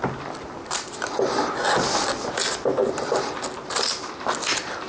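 Bench chisel paring across plywood, a series of short, quiet slicing strokes as it takes shavings out of the waste between two saw cuts.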